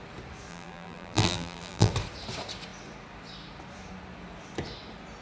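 A kitten's thuds on a tiled floor as it jumps after a string toy: two loud thumps about a second in, half a second apart, and a lighter knock near the end, with faint high chirping repeating in the background.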